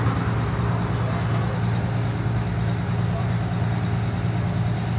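Engines of a line of emergency vehicles, fire truck and police pickups among them, idling together in a steady low rumble.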